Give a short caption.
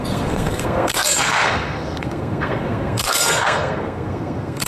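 CZ Scorpion-pattern .22 LR semi-automatic carbine fired as single shots.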